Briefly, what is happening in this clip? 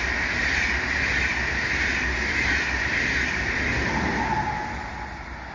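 ICE high-speed train passing through on the near track. It grows louder as it approaches.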